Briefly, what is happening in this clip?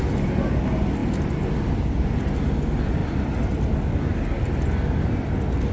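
Steady low rumble of a police helicopter circling overhead, heard outdoors with no distinct events standing out.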